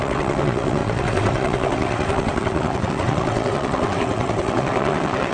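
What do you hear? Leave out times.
UH-1J helicopter hovering: its two-blade main rotor beats steadily and rapidly over the steady run of its turbine engine.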